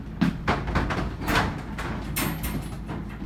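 Scattered short rustles and light knocks, about half a dozen at irregular intervals, of a person moving about and searching the floor for a dropped card.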